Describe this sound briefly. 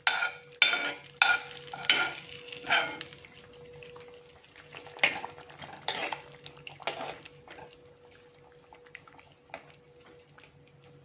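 A tempering of onions and curry leaves fried in hot oil sizzles as it is poured into a clay pot of chicken curry.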